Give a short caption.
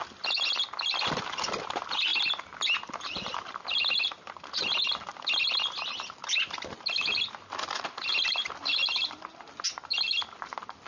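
A flock of budgerigars chattering as they feed.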